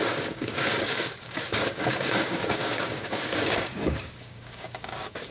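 Paper crinkling and rustling in irregular bursts as sandwich paper is handled, easing off for a couple of seconds near the end.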